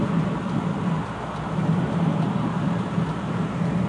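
A 1956 Ford pickup's engine idling steadily while the truck waits at a stop, heard from inside the cab, a steady low hum.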